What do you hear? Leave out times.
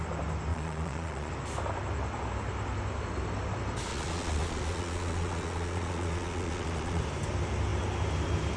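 SRT GEA-class diesel-electric locomotive No. 4533, hauling a passenger train slowly toward the listener, its engine running with a low rumble that grows steadily louder.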